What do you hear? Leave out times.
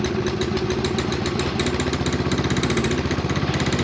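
Craftsman garden tractor's engine running steadily while its homemade front-end loader digs dirt.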